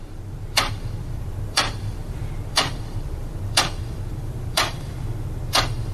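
A clock ticking, one sharp tick each second, over a low steady hum.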